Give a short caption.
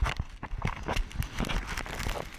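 Handling noise on an action camera: fingers rubbing and tapping on its housing, a loud string of irregular clicks and knocks.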